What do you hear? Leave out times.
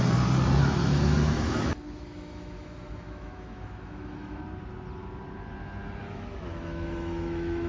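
Motorcycle engine running on the road with a loud rush of wind.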